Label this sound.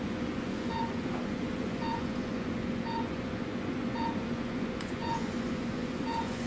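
patient monitor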